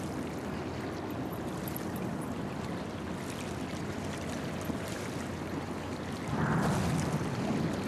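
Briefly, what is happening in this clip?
Small waves lapping at the shore under a steady low hum from the container port's machinery.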